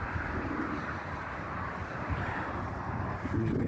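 Steady rushing outdoor noise of wind and distant motorway traffic. A man's voice comes back in just before the end.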